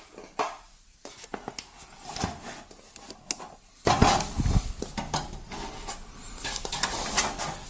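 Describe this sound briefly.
Clattering, scraping and clicking from the metal casing and plastic parts of an electric panel radiator being handled and opened up to reach its control board.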